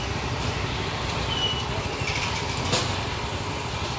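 Steady low rumble of passing street traffic, with a sharp click about three seconds in and a couple of brief high squeaks.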